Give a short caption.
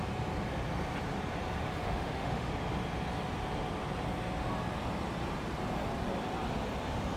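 Steady low rumble of outdoor vehicle noise, with no distinct events standing out.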